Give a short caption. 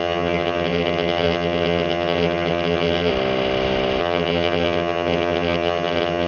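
Honda Monkey mini motorcycle's single-cylinder four-stroke engine running under way at a steady cruise.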